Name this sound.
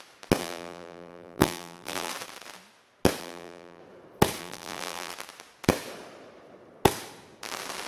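fireworks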